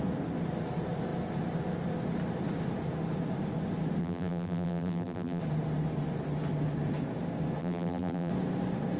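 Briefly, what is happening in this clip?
Scania bus engine and drivetrain heard from inside the passenger saloon of a Wright Solar single-decker: a steady low drone that builds as the bus pulls away and accelerates.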